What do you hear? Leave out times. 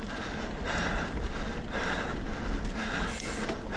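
Mountain bike ridden fast down a dirt forest singletrack: steady wind rush on the body-mounted camera's microphone, with tyre noise on the dirt and the frame and parts knocking and rattling over bumps.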